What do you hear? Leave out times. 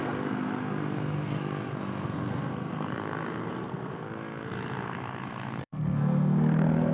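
Motor vehicle engines running close by, the pitch slowly rising and falling as they pull away.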